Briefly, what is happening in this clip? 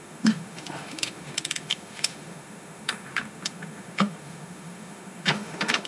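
Hand tools clinking and knocking on a motorcycle's exposed clutch as a tool is fitted to the tight clutch centre nut: irregular sharp metal clicks.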